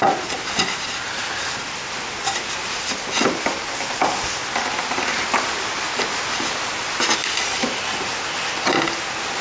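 Scattered light clicks and knocks of a thin aluminum trim tab and a steel bar being shifted and pressed into position on a plywood workbench, with the sharpest knock near the end.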